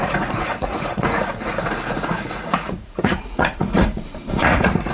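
Two-handed wood-carving knife cutting into a clamped wooden board: a scraping, shaving sound of the blade through the wood, with several sharp knocks along the way.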